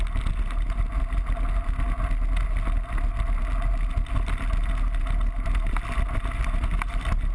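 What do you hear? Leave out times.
Steady rumble and rattle of a mountain bike rolling fast down a loose gravel track, heard through a bike-mounted camera, with wind rushing over the microphone and scattered sharp knocks from bumps.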